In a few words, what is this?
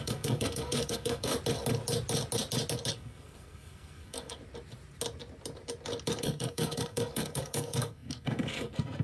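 hand tool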